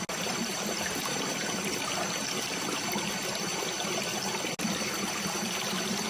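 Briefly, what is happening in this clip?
Steady rushing of running water, with a faint, steady high insect whine over it and a few light clicks.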